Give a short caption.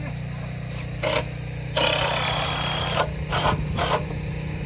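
An engine running steadily with a low, even drone.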